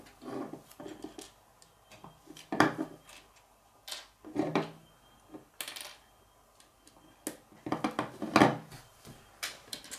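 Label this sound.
plastic toy pieces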